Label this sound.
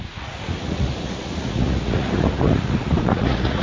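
wind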